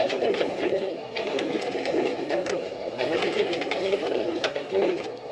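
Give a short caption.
Tow truck engine idling with a steady hum, and scattered metal clanks and knocks as the wreckage on the flatbed is handled.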